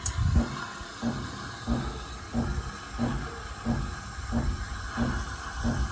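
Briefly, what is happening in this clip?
Saeco SE50 espresso machine's steam wand hissing steadily as it steams whole milk in a stainless steel pitcher.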